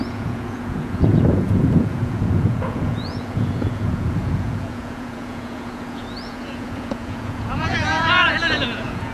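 Open-air ambience of a cricket ground: a steady low hum, a short low rumble early on, and a long wavering shout from a person near the end as the batsmen set off running.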